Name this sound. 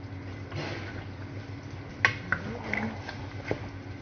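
spatula stirring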